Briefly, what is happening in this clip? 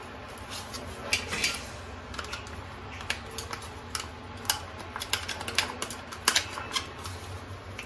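Hands rub and knock a plastic vacuum-cleaner part with a sponge in a sink.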